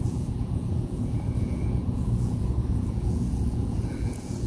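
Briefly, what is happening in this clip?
A steady low mechanical hum.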